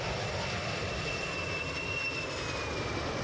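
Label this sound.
jet airliner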